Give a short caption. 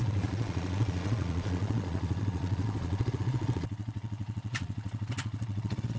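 ATV engines running at idle with a steady pulsing drone.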